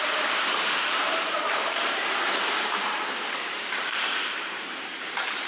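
Ice hockey play: skates scraping and hissing on the ice, with a few sharp clacks of sticks and puck about one and a half, three and a half and five seconds in.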